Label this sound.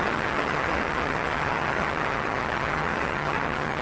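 crackling noise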